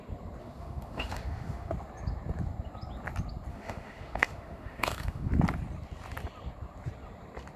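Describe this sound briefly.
Footsteps on broken concrete and loose rubble, with a few sharp clicks of debris underfoot, over a steady rumble of wind on the microphone.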